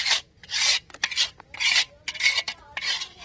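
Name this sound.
spoon scraping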